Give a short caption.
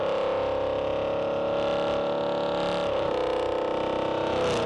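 Ford Mustang GT's 5.0-litre Coyote V8 running under load on a chassis dyno, its pitch climbing slowly.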